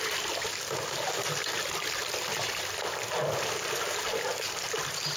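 Water trickling and splashing steadily where an electric bilge pump's jet lands in the lake beside the kayak, as the pump empties the flooded cockpit after a re-entry.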